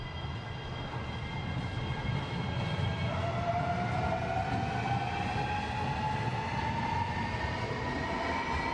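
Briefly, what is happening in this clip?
JR Shikoku 7200 series electric train pulling away, its traction motors whining in several tones that rise together as it accelerates, over a low running rumble.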